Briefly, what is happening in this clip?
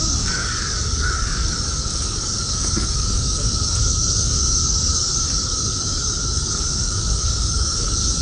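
Periodical cicadas of Brood X singing in a steady, unbroken chorus.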